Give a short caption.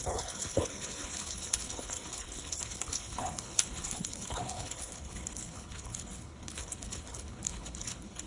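Grilled cheese sandwich frying in margarine in a nonstick pan: a steady sizzling hiss with scattered small pops.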